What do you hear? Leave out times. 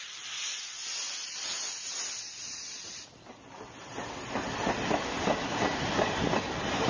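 A steam locomotive passing at speed.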